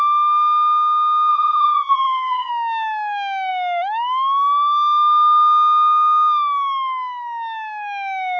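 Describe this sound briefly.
Emergency vehicle siren wailing: a single tone that sweeps up quickly, holds.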